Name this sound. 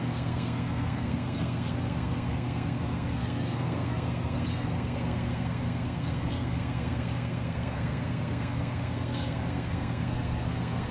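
hum and birds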